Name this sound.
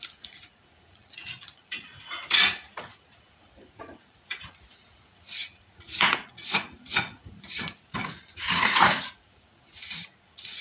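wood fire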